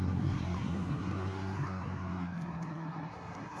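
A motor vehicle's engine driving past, loud at first and then dying away over the second half.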